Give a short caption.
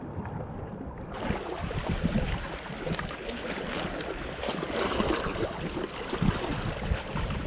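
Wind buffeting the microphone over the wash of the sea against shore rocks, with scattered short knocks from handling the rod and spinning reel while a fish is played.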